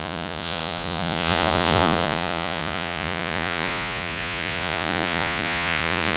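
Small sea waves washing onto the shore, a steady rushing that swells and eases, with wind on the microphone; it cuts off suddenly near the end.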